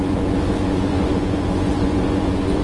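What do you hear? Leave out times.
Interior drone of a New Flyer XDE40 diesel-electric hybrid bus (Cummins L9 engine, Allison EP40 hybrid drive): a steady hum with a held tone while the bus stands.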